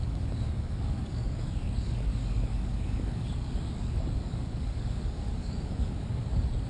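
Outdoor ambience: a steady low rumble of wind on the microphone, with faint bird chirps scattered through it.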